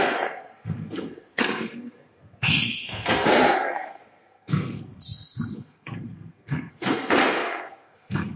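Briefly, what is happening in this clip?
Squash rally.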